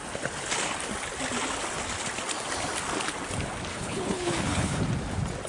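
Wind buffeting the microphone over sea washing against a stone pier wall, with small splashes from a hooked dogfish thrashing at the surface as it is reeled in.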